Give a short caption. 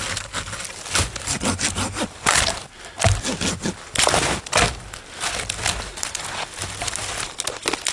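Dry dead branches snapping and cracking in an irregular series as they are broken by hand for firewood.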